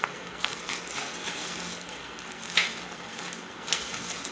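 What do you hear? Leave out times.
Plastic courier bag and clear plastic wrapping crinkling and rustling as they are handled and opened.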